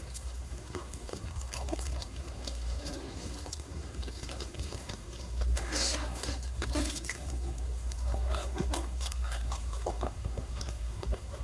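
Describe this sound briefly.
Close-miked chewing and mouth sounds of someone eating rice and fish in green chili sambal by hand.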